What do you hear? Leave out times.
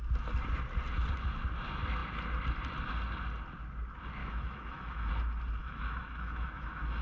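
Wind buffeting the microphone on a moving chairlift, a low rumbling noise.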